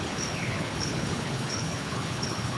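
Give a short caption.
Forest ambience.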